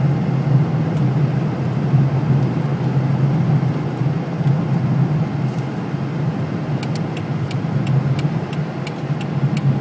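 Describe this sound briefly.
Car driving on a snow-covered, icy road, heard from inside the cabin: a steady low rumble of engine and tyres.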